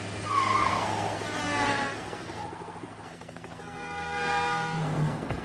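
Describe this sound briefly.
BMW X5 SUV driving along a road, its engine a steady drone heard from inside the cabin.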